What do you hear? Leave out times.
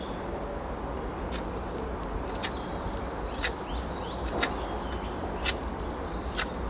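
Knife shaving a wooden bow-drill spindle.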